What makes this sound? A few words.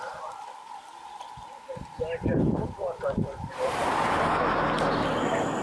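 outdoor ambience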